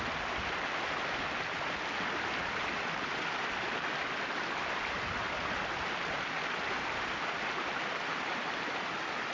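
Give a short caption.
Shallow stream running and trickling over small rocks and riffles, a steady rush of water.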